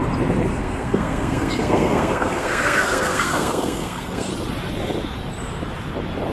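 City street traffic: a motor vehicle passes close by, getting louder in the middle and fading towards the end over the steady hum of traffic.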